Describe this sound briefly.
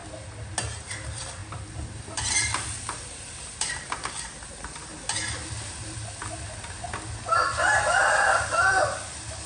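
Metal spatula scraping and knocking against a steel wok as vegetables are stir-fried, with a light sizzle.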